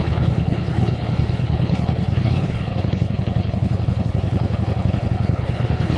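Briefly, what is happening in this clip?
Motorcycle engine running steadily while riding slowly in town traffic, heard from on the bike.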